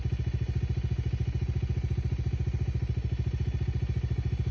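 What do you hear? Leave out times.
A vehicle engine idling steadily close by, with a fast, even pulse and no change in speed.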